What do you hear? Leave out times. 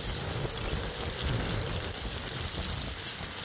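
Chicken breasts sizzling in hot oil on cast-iron pans, a steady hiss that jumps in loudness several times, with a couple of sharp clicks.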